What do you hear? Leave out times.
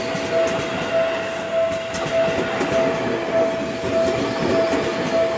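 Seibu 6000 series electric train running past close by, its wheels clattering steadily on the rails. A steady pulsing tone sounds throughout.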